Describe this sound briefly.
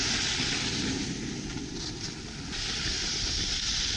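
Wind buffeting an action camera's microphone over the steady hiss and scrape of skis sliding on packed snow.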